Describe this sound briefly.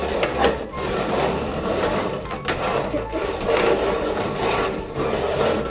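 Red plastic cups slid and scraped across a tabletop as they are shuffled, a continuous rubbing with a few light knocks as the cups bump.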